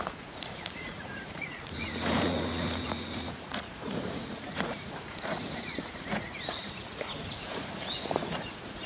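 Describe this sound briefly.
A heifer tears and chews grass close by, a run of short crisp rips and crunches, while small birds trill and chirp in the background.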